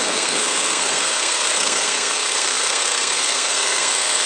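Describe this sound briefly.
Small gasoline engine of a portable bandsaw mill running steadily under load as the band blade cuts through a log, over a constant hiss.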